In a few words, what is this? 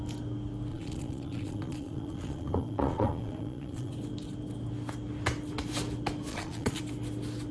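hands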